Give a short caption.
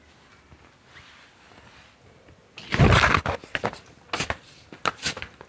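Handling noise on a phone microphone.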